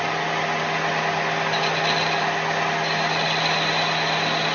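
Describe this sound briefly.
A few sharp metallic clicks and taps.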